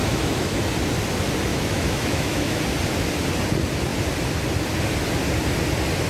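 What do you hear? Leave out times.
Large waterfall in full flow after rain, a steady rush of heavy falling water.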